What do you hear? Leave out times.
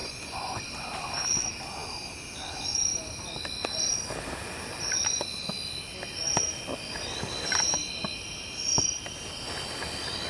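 Night insects chirping.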